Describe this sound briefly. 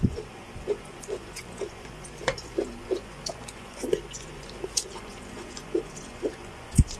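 Close-miked chewing and mouth sounds of someone eating chicken and cabbage soup, with many small scattered clicks.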